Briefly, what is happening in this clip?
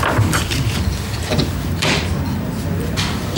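Large photo prints being handled and pressed against a wall: paper rustling and shuffling.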